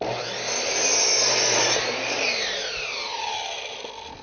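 Electric circular saw starting up and cutting through a scrap wooden board, loudest for about the first two seconds. The trigger is then released and the blade spins down with a falling whine.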